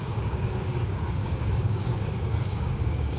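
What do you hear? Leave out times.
Engines of a maize combine harvester and the tractor pulling its grain trailer running steadily under load through the field, with irregular clattering over the steady rumble.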